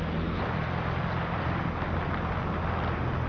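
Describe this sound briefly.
Motorcycle engine running under way, picking up speed, over a steady hiss of wind and road noise.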